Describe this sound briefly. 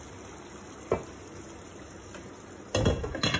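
Chicken masala sizzling gently in a pot.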